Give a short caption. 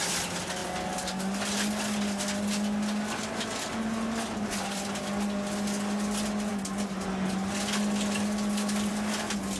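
Nissan Primera Group F rally car heard from inside the cabin, its engine held at high revs on a gravel special stage, the note dipping briefly a few times. Stones and gravel clatter constantly against the car's underside.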